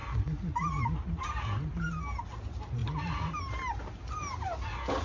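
Hungry puppies whining and whimpering: a string of short, high-pitched whines, several a second, some falling in pitch.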